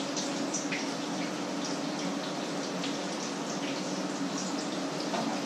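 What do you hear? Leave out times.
Food frying in hot oil in a pan, a steady sizzle with many small crackling pops and a few sharper clicks.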